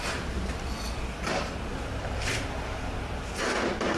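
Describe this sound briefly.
Scattered knocks, clunks and short scraping slides of a GM 4T45E automatic transmission's aluminium case being turned and handled on a workbench while its oil pan is unbolted and lifted off.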